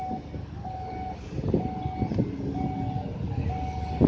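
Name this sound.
reversing alarm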